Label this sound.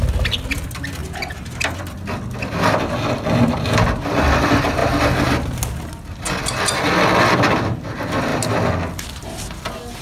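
budgerigar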